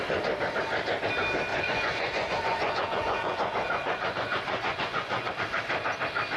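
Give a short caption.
Narrow-gauge K-36 steam locomotive 488 running, its exhaust chuffing in a quick, even beat.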